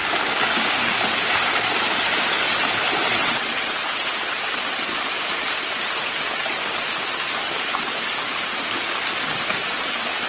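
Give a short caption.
Small waterfalls spilling down a cliff face and splashing into a pool: a steady rush of falling water.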